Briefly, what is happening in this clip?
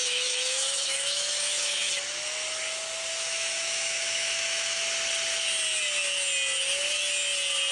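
Power grinder's abrasive disc grinding a forged steel bar: a steady motor whine under a harsh, hissing grind.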